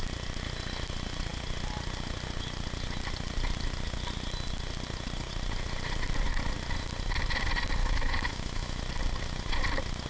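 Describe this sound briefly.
Steady low rumble of wind and road noise on a bicycle-mounted camera while riding.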